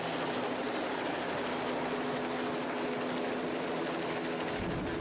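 Helicopter flying close overhead as it comes in over an oil platform's helideck: steady rotor and turbine noise, with a steady hum that grows about two seconds in and a deeper rumble near the end.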